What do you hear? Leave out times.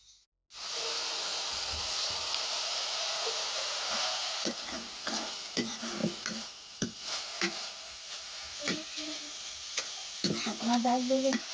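Chopped spinach and potato sizzling steadily in a hot metal kadhai on a wood-fired chulha, with a steel ladle scraping and clinking against the pan as it is stirred.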